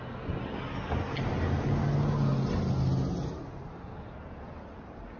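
A motor vehicle driving past close by on a city street, its engine hum swelling from about a second in and dropping away after four, over steady traffic noise.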